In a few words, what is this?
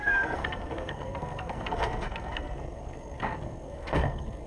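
rooster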